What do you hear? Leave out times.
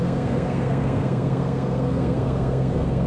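Pitts Special biplane's piston engine and propeller running steadily at high power, heard from the open cockpit with wind noise.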